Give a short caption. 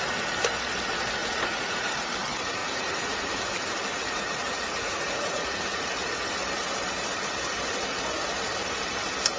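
2014 Jeep Wrangler's 3.6-litre V6 idling steadily at operating temperature, test-run after a radiator replacement with no sign of overheating. A few light clicks sound over it.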